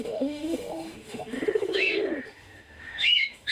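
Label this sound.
pigeon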